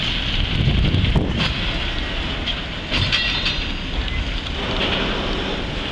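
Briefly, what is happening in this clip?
Freight train of rail tank wagons rolling slowly past close by: a steady rumble and rolling noise of steel wheels on the rails, with occasional clacks.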